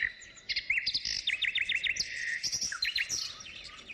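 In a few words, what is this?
budgerigar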